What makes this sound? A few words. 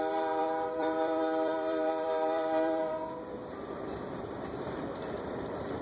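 train horn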